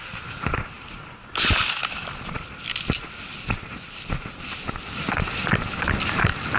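A single loud shotgun shot with a short ringing tail about one and a half seconds in. From about five seconds, quick irregular footfalls of someone running over grass.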